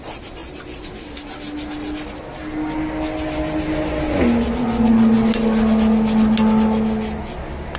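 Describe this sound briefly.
Coloured pencil scratching in quick back-and-forth strokes across a colouring-book page while a child shades in green.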